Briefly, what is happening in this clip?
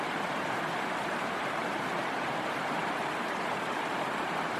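Steady rush of river water spilling over a low stone weir.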